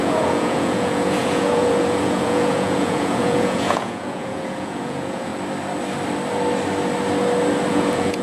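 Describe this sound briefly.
Steady mechanical background noise with a constant low hum and a thin high tone, like a running ventilation or air-conditioning unit.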